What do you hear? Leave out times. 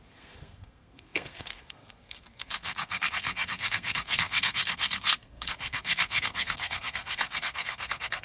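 Sandpaper rubbed by hand over the rusty armature of a small vacuum-cleaner motor, cleaning the rust off its core.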